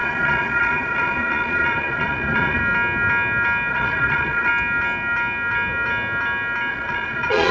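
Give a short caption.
Railroad crossing warning bell ringing steadily over a low rumble.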